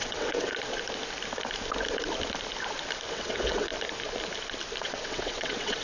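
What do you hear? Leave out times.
Underwater ambience picked up by a submerged camera.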